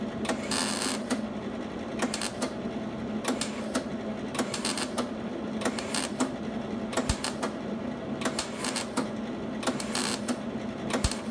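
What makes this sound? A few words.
hammer, welder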